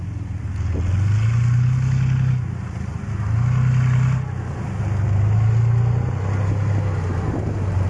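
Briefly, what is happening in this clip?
Engine of a tracked armoured vehicle running loud, its pitch rising and falling as it revs while driving.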